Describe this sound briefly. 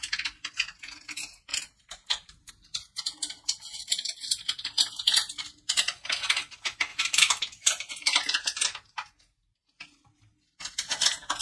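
Plastic wrapper of a QBO soft caramel crinkling and crackling in gloved hands as it is twisted and unwrapped: dense runs of quick crackly clicks.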